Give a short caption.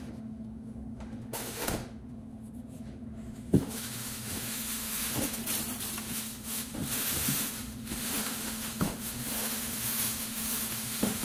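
Unboxing noise: a plastic bag rustling and crinkling around an air fryer while a styrofoam insert and the cardboard box are handled.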